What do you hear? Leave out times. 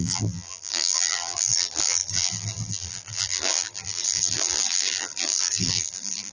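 Steel plate armour clanking and longswords clashing during an armoured sword fight: a rapid, irregular run of sharp metallic clinks and strikes, broken by a couple of short lulls.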